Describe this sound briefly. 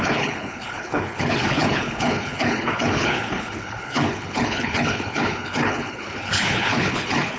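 Cardboard partition assembling machine running.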